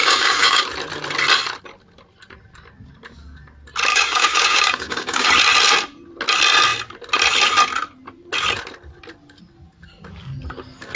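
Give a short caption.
Small carved wooden cart part pressed again and again against a spinning abrasive wheel, giving a harsh rasping scrape in short strokes. The scraping comes in three spells with short pauses between them.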